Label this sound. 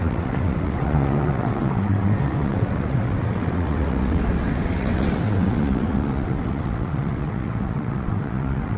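traffic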